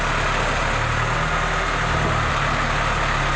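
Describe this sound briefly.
Tractor diesel engine running while the front loader digs into and lifts a load of manure, its engine note shifting up and down with the work.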